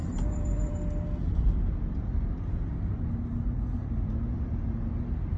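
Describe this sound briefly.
Steady low rumble of engine and road noise from inside a moving van.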